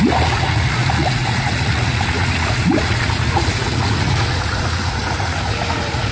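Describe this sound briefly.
Water from a backyard fish pond's recirculating return pipe splashes steadily into the tank over a low steady hum.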